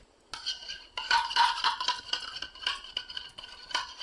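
Eggs being beaten by hand with a utensil in a bowl: quick, irregular light clinks and scrapes of the utensil against the bowl.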